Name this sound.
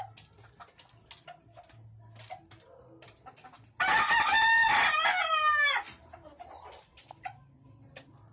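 rooster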